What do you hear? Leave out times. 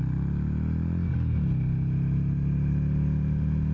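Buell Ulysses 1200cc V-twin motorcycle engine accelerating.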